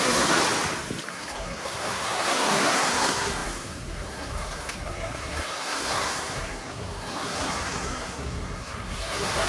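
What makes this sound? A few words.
ocean waves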